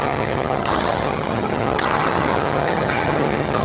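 Badminton rackets striking the shuttlecock in a rally: sharp smacks, the first about a second in and the loudest about two seconds in, with lighter hits or shoe sounds after it, over a steady murmur of voices.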